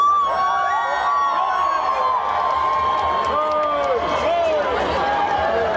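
Large concert crowd shouting "hej" together on cue, many voices rising at once into a long held shout for about three and a half seconds, then breaking into scattered cheers and whoops.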